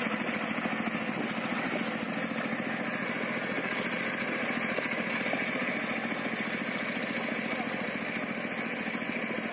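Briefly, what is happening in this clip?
Power tiller's engine running steadily under load as its rotavator churns through wet paddy mud.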